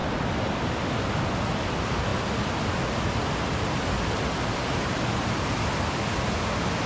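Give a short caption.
A waterfall in heavy flow, pouring over broad rock ledges: a loud, steady rush of water.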